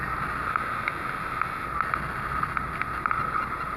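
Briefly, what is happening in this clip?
Spinning reel being wound against a fish on a bent rod.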